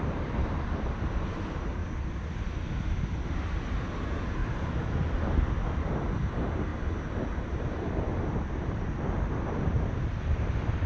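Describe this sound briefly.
Steady wind rumble on the camera microphone at riding speed, over the noise of road traffic on a wide street.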